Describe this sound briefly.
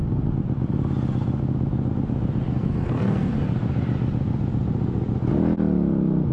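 QJMotor SRV400 V-twin motorcycle engine heard from on board while riding.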